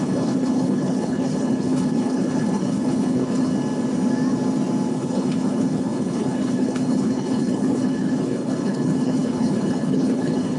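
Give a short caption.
Jet airliner's engines heard from inside the passenger cabin during the climb after takeoff: a steady drone with a strong low hum and several faint, steady high whines over it.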